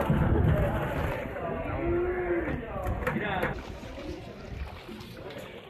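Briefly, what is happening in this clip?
Fruit tipped from plastic buckets splashing into the liquid in a copper still pot, under the chatter of a group of people.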